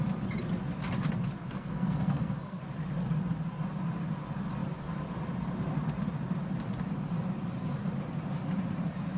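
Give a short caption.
Ride-on miniature train running on a ground-level track, a steady low rumble of the ride.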